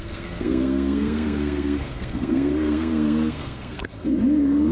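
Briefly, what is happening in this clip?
Sherco SE300 two-stroke dirt bike engine ridden hard.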